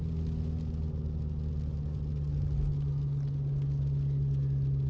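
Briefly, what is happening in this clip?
Car driving steadily on a wet road, heard from inside the cabin: a steady engine and road hum.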